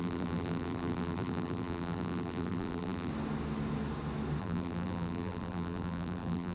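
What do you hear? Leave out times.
Class 170 Turbostar diesel multiple unit's underfloor diesel engines running under power as the train moves along the platform.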